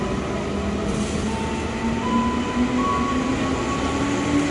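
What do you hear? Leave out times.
KRL Commuter Line electric multiple unit pulling away from the platform. Its traction-motor whine rises steadily in pitch as it gathers speed, over the rumble of wheels on rail.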